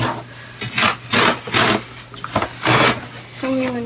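Scissors cutting through a taped cardboard box: four short cuts spread over about two seconds.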